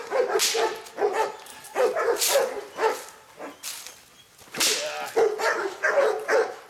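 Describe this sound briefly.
Dog barking in quick repeated runs, worked up by a rag being waved and tugged in front of it in rag work.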